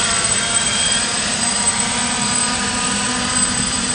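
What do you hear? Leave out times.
Quadcopter's electric motors and propellers buzzing steadily in flight, a low hum with overtones that waver slightly in pitch.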